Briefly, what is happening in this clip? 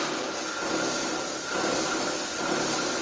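Plastic bottle grinder running: a steady machine hum from its motor and cutting rotor, with a constant clatter and crunch of plastic being chopped.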